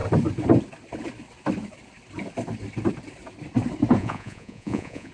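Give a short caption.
Water splashing and sloshing in a plastic kiddie pool as a cairn terrier wades and paws around, feeling for his bone under the water.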